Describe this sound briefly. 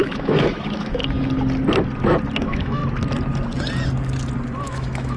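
RC boat's motor running with a steady hum.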